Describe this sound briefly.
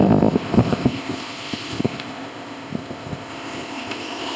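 SriLankan Airlines Airbus A330 taking off at a distance, its jet engines a rumble under heavy wind buffeting on the microphone.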